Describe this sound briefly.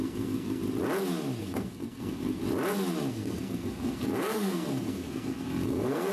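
A Kawasaki ZX-6R (2014) inline-four engine running through a Lextek GP1 silencer, idling and being revved.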